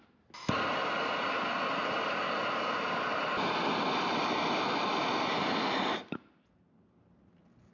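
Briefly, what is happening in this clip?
Handheld gas torch burning with a steady hiss while heating an aluminum engine case for brazing a crack.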